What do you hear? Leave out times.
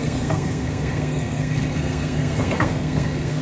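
Silicone spatula stirring and scraping doubanjiang, garlic and ginger frying in oil in a stainless-steel saucepan on low heat, with a few light taps against the pan. A steady low hum runs underneath throughout.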